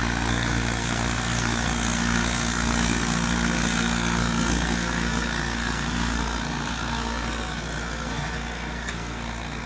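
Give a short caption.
Steady engine-like drone from a running scale-model tractor pulling a disc harrow through sand.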